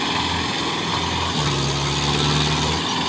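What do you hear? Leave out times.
Mahindra Yuvo tractor's diesel engine running under heavy load while pulling a loaded trolley stuck in mud.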